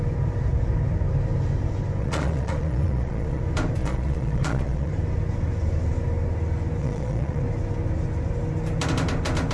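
Toshiba traction elevator cab travelling upward, heard from inside the car: a steady low rumble with a faint steady hum over it. Scattered light clicks and ticks are heard, with a quick cluster of them about eight and a half seconds in.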